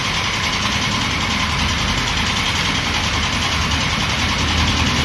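Steady mechanical drone with a low rumble and a hiss over it, unchanging throughout.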